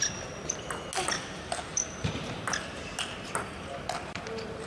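Table tennis rally: the plastic ball clicks sharply off the rubber-faced bats and the table, about once or twice a second, with short high squeaks of the players' shoes on the court floor.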